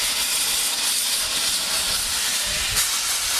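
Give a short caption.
Steam locomotive Sir Haydn, a narrow-gauge 0-4-2 saddle tank, hissing steadily and loudly as it starts its train away, steam blowing from the open cylinder drain cocks. Exhaust chuffs come through in the latter part as it gets under way.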